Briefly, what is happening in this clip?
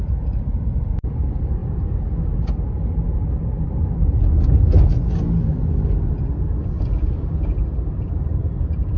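Road and engine noise inside a moving vehicle's cabin.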